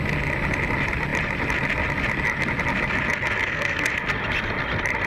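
Electric motor and propeller of a ParkZone Stinson RC plane running steadily at high throttle, picked up close by a camera mounted under the fuselage, with the wheels rumbling over asphalt during the takeoff roll.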